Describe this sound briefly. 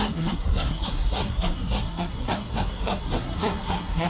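Exhaust of the Caprotti-valve-gear BR Standard Class 5 4-6-0 steam locomotive No. 73129 working hard as it pulls away: a loud, crisp bark in an even rhythm. For the first part the rumble of the coaches rolling past sits under it.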